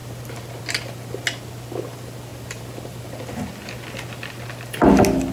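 A person sipping soda through a straw, heard only as a few faint clicks of sipping and swallowing over a low steady hum, then a sudden louder thump about five seconds in.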